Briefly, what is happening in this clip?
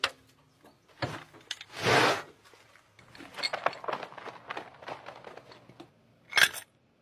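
Scattered knocks and rustling.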